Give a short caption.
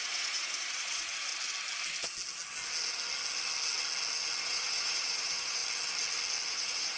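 Angle grinder with a cut-off disc cutting into a steel rebar: a steady, loud, high-pitched whine and grinding.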